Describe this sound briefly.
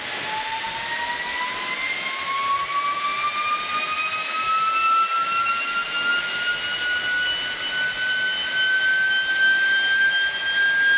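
Home-built turbojet made from a Garrett automotive turbocharger, running with a loud steady rush of exhaust.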